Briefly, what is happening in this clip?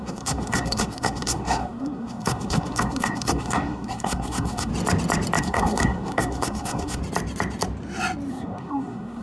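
A large knife chopping green chillies on a thick wooden chopping block.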